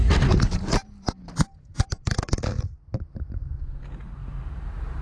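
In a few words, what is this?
motorcycle crash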